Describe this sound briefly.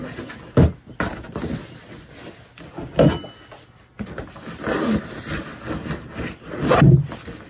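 Rustling and scraping of a Bradley Mountain Wilder canvas backpack and clothing as items are stuffed into it by hand. Sharp knocks come now and then.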